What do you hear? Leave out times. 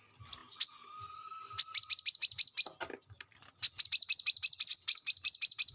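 A caged male brown-throated sunbird (kolibri kelapa) singing hard and continuously.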